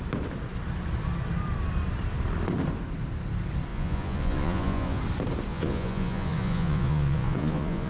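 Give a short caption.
Distant fireworks display.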